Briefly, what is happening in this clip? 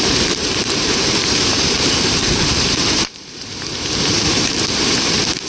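Hash browns and fried eggs sizzling in hot oil in a frying pan: a steady hiss with small pops and crackles.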